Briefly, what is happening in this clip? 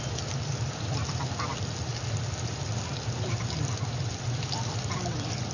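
Pork belly and garlic cloves frying in oil in a wok: a steady sizzle with scattered small crackles, over a steady low hum.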